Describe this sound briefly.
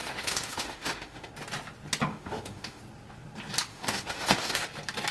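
A metal masher clattering and scraping against a pan in quick bursts with short pauses, as boiled kale and potatoes are mashed and mixed.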